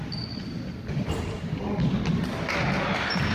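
Basketball game in a gymnasium: a ball bouncing on the hardwood court and players' voices, with a few brief high squeaks. The loudest moment comes a little past three seconds in.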